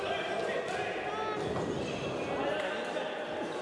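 A futsal ball being kicked and bouncing on a wooden sports-hall floor, with the thuds echoing in the hall and voices calling throughout.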